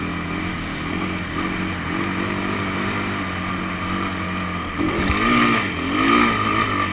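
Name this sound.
ATV engine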